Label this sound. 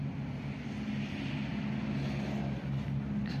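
engine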